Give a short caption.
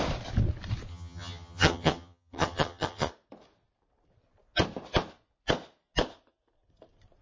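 Pistol fired in a timed practical-shooting stage: about seventeen sharp shots in quick strings of two to four.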